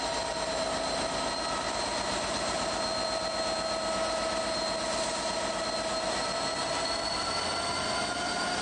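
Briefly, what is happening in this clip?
Class 66 diesel locomotive working hard as it pulls a train of empty coal hopper wagons away.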